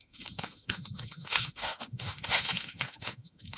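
Gift wrapping paper being torn and crinkled by hand as a small wrapped gift is opened, in irregular rustling strokes.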